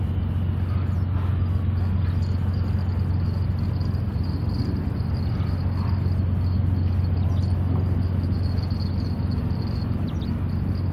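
Steady low hum and rumble of outdoor background noise, even throughout with no distinct events.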